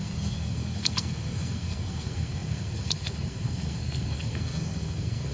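A baby macaque gnawing on a small stick: two pairs of sharp clicks about two seconds apart, and a few fainter ticks, over a steady low rumble.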